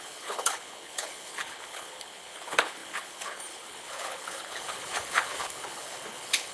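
Irregular light clicks and taps, about a dozen, spaced unevenly, with the loudest about two and a half seconds in. They come from hands handling the parts and cables of a small engine.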